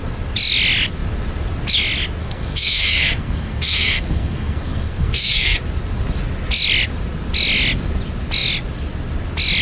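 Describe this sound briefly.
Sparrows chirping over and over.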